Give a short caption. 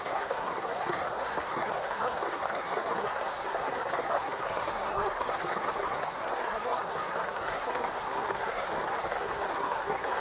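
Steady rushing of fast-flowing river water, an even hiss that doesn't change.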